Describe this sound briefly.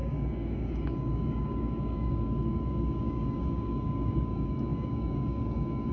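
Jet airliner cabin noise at a window seat: the steady low rush of the turbofan engines and airflow, with a thin, even whine over it.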